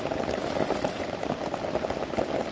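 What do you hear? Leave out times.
Steady rain pattering close by, a dense, even crackle with no let-up.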